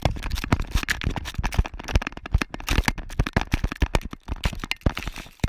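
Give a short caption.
Camera on a running greyhound's collar clattering and thumping in a dense irregular stream of knocks, with her strides jolting it and wind rushing over the microphone.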